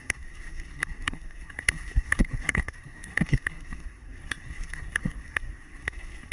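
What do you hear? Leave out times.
Mountain bike descending a rough dirt and rocky trail: a steady rush of tyre and wind noise with frequent sharp knocks and rattles as the bike jolts over bumps.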